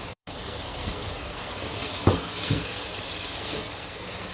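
Chicken mince and green beans sizzling in a frying pan as they are stirred with a slotted spatula, with two quick knocks of the spatula against the pan a little past halfway.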